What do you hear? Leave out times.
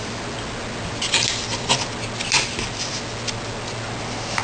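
Light metal clicks and clinks of channel lock pliers being handled and set against a small aluminium jig.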